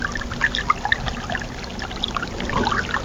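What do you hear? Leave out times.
Birdbath bubbler fountain trickling and splashing back into the bath water, faint and continuous, with a faint steady hum underneath.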